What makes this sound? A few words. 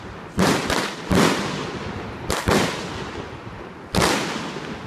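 firework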